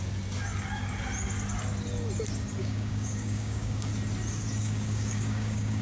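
Chickens calling faintly over a steady low hum.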